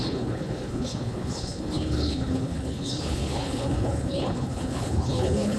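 Birds chirping: short, high chirps that fall in pitch, coming about once a second, over faint voice-like mumbling.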